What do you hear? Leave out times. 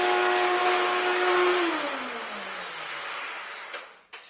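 Vacuum cleaner running steadily with a whine.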